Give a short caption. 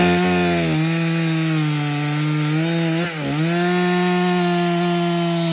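Husqvarna 365 Special two-stroke chainsaw revving up and cutting through a log at a steady high pitch that sags slightly under load.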